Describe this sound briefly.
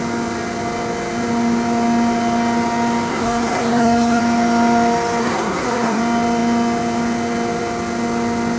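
CNC router spindle spinning a 2.5-inch fly cutter as it skims the spoilboard surface.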